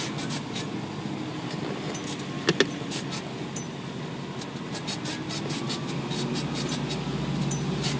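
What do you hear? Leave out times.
Isuzu NPR 4WD truck's diesel engine running at low, slowly drifting revs while driving, with frequent small clicks and rattles from the truck bumping along.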